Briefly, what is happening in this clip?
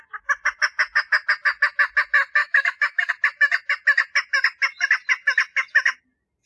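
Female chukar partridge giving its mating call: two separate notes.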